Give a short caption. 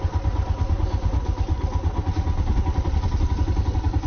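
Royal Enfield Himalayan's 411 cc single-cylinder engine running at low revs, a steady, fast pulsing beat.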